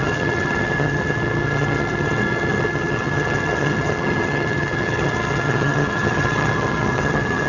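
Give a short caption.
Aérospatiale Gazelle helicopter's turboshaft engine and rotors running steadily on the ground, heard from inside the cabin: a constant rushing drone with several high, steady whine tones over it.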